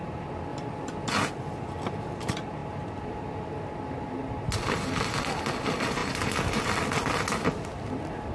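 Stick (MMA) arc welding with a Daisung ARC200-MOS inverter welder set to 50 A: the arc crackles steadily for about three seconds, starting about four and a half seconds in, under a welding load of roughly 10 A drawn from the mains. A short sharp crack comes about a second in.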